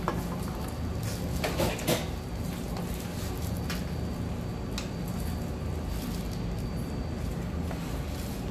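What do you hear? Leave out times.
Eating sounds over a steady low hum.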